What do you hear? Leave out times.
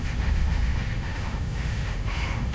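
Felt-tip marker scratching across paper in short strokes while drawing a zigzag line, over a low steady hum.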